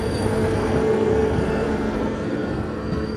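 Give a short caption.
Shatabdi Express coach running at about 122 km/h, heard at an open door: a steady loud rumble of wheels on rail and rushing air.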